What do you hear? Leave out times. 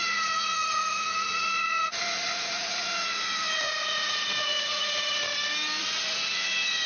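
Angle grinder with a sanding disc sanding a wooden cutting board: a steady motor hum under a rough rasping.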